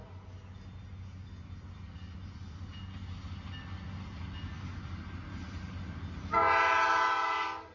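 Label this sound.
train horn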